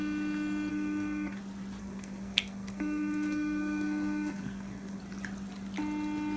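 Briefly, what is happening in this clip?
Outgoing phone call ringing unanswered on speakerphone.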